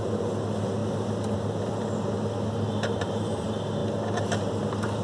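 Steady low hum with hiss and a few faint clicks: room tone.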